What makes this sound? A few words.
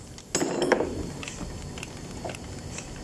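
impact wrench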